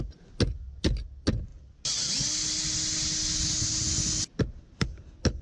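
Sharp knocks of tools working on a locked box, then about two seconds in a power tool spins up, runs steadily for about two and a half seconds and stops suddenly, followed by three more knocks.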